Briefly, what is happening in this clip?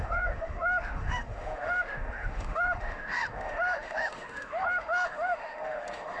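A large flock of snow geese calling, a dense, continuous chorus of short, high honks.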